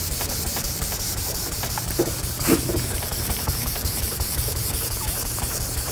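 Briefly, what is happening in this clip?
Hand wet sanding of a car hood's paint with 1500-grit paper on a soft foam palm block: a steady rubbing hiss.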